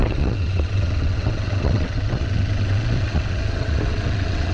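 BMW R 1200 GS boxer-twin engine running steadily as the motorcycle rides up a dirt track, under a constant rush of wind and tyre noise.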